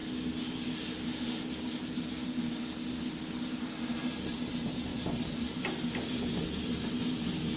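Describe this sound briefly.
Giesen drum coffee roaster running.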